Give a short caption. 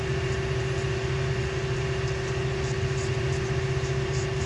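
Combine harvester running steadily during soybean harvest.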